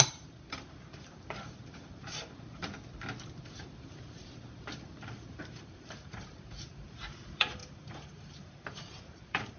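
Wooden spoon stirring diced onions and cumin seeds in a nonstick frying pan, with irregular scrapes and light taps against the pan, after two sharp knocks right at the start. Near the end a steady sizzling hiss of onions frying in oil comes in.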